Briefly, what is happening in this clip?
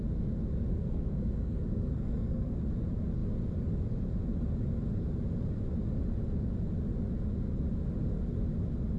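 Cockpit noise of a Boeing 737: a steady low rumble of airflow and engines.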